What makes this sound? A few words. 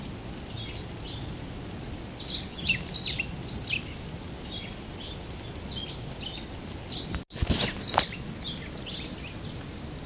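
birds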